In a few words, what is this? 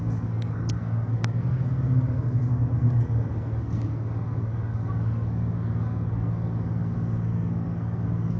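hum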